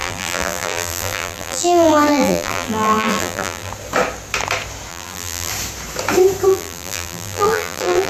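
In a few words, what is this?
children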